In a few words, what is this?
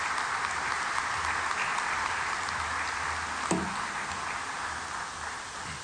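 applause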